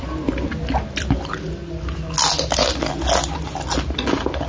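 Crunching and chewing of a crisp rempeyek (peanut cracker) being eaten: a run of small sharp crackles, with louder crunches about halfway through and again a second later.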